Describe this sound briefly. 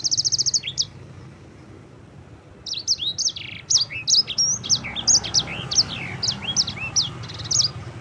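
A caged sanger (streaky seedeater) singing: long, fast runs of high, varied chirps and sweeping notes, in several phrases broken by short pauses.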